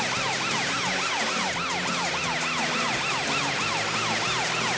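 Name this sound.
police siren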